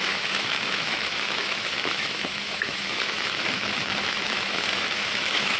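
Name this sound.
rain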